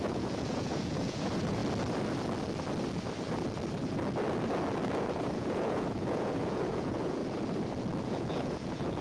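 Heavy wind buffeting the microphone over ocean surf breaking and washing around the hull of a beached boat.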